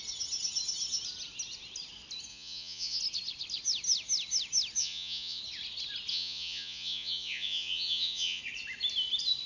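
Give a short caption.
Several songbirds singing at once: overlapping high chirps, whistles and rapid trills.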